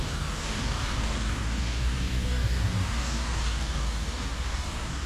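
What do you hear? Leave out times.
City street traffic.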